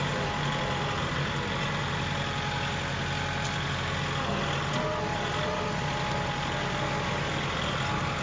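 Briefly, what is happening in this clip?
Kubota compact tractor's diesel engine running steadily under way, heard from the driver's seat, with a low hum.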